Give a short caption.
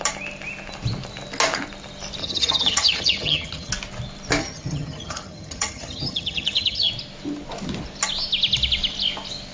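Scattered clicks and knocks of kitchen utensils against dishes.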